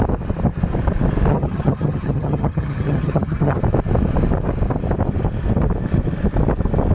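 Wind buffeting the microphone of a moving motorcycle: a loud low rumble with irregular gusts, with road and engine noise underneath.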